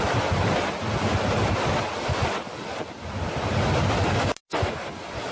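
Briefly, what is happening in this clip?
Large waterfall pouring over a rock ledge: a dense, steady rush of falling water.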